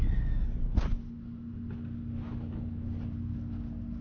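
Car cabin road noise, a steady low rumble, that cuts off abruptly about a second in, followed by a quieter steady hum of a couple of low tones.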